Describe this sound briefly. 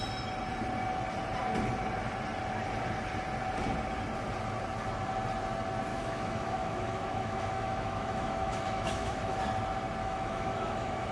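Curved slat-type airport baggage conveyor running: a steady mechanical rumble with a constant whine, and a few faint clicks.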